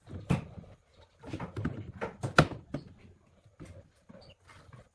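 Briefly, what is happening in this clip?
Wood lathe running while a turning tool cuts the spinning wood.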